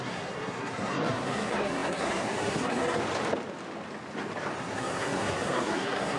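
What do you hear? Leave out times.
A long-front demolition excavator's grab tears and crumples sheet cladding from a steel hall frame, with continuous metal clatter and scraping and debris falling, over the machine's diesel engine running.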